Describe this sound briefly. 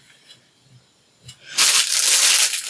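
Plastic packaging wrapper crinkling and rustling.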